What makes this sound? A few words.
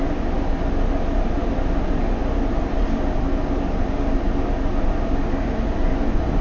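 background noise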